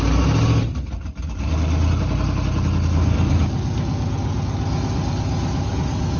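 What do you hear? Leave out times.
Turbocharged LS V8 pickup engine revving hard.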